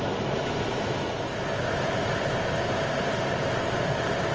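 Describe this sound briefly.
Car heater blower fan running at its maximum setting, a steady loud rushing, over the engine idling. Fan and lights are on as an electrical load on the alternator for a charging test.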